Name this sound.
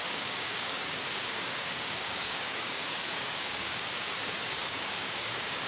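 waterfall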